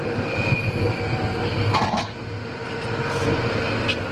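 Steady rumbling noise with a faint constant hum from a lit gas burner under a covered steel wok of fish braising in soy sauce. There is a light metal clink about four seconds in as the wok lid is lifted.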